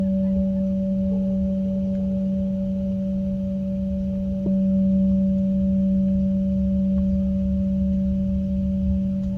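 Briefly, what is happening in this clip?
Metal singing bowl ringing with a steady low hum and a fainter higher overtone.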